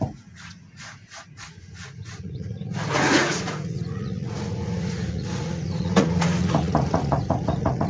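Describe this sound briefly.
Wet concrete in a tuff tile mould being patted and dabbed by hand and brush.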